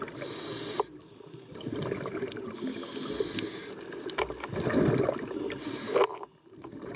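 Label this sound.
scuba regulator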